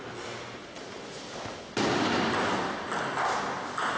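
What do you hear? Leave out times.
A table tennis ball clicking off bats and the table, sharp knocks that ring on in the hall.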